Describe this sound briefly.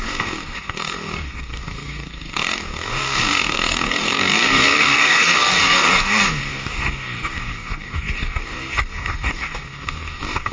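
Off-road motorcycle engine revving up and dropping back repeatedly as the bike is ridden hard over a rough dirt trail, with a heavy rumble of wind and jolting on the microphone.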